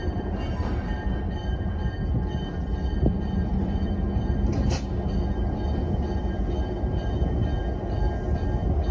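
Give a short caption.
CN diesel road-switcher locomotive rumbling slowly past at a crawl.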